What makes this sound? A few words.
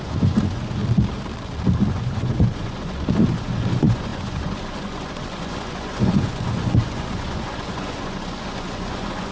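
rain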